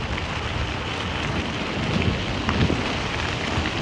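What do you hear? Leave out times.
Bicycle tyres crunching and crackling over a loose gravel road, with the bike and camera rattling and wind on the microphone.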